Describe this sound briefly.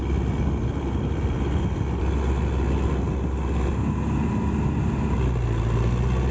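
Sonalika DI 750 III RX tractor's diesel engine running hard and steadily, its note rising and falling a few times as it works to pull the tractor and trailer out of deep mud.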